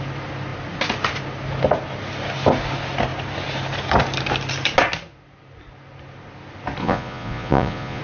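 Paper packaging being handled on a table: rustling and light taps from a paper envelope and shopping bag, with one sharp tap about five seconds in. A steady low hum runs underneath, cut by a brief silent gap just after the sharp tap.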